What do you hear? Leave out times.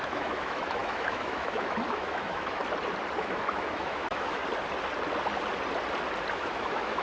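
Shallow stream running over rocks.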